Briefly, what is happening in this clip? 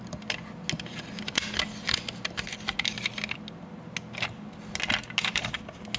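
Die-cast metal toy cars clicking and clattering as they are handled, with small metal and plastic parts knocking together and the doors snapped open; irregular sharp clicks come in clusters, over a steady low hum.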